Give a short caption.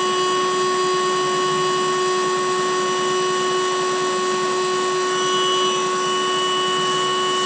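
DeWalt 20V Max inflator running steadily on its high-volume setting, blowing air into an inflatable kayak chamber.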